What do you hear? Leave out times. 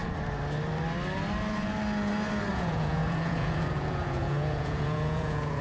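Snowmobile engine running under way.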